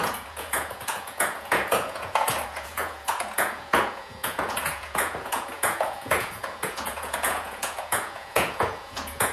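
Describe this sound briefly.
Table tennis practice against underspin.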